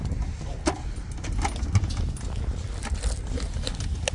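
Wind rumbling on the microphone, with scattered light clicks and clinks of camp gear being handled.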